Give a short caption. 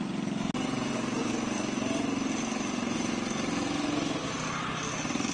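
Small motorbike engine of a custom fat-tire Honda Chaly running steadily as it is ridden at low speed.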